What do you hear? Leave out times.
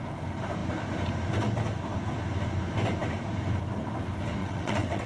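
Inside a Hankyu new 1000 series electric train while it is running: a steady rolling noise of the wheels on the rails, with irregular clicks as the wheels pass over rail joints.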